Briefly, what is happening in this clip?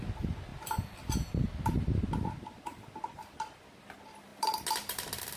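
Small metal clicks and clinks as the loosened brake-disc bolts are worked out of a scooter's rear wheel hub by hand, with knocks of handling.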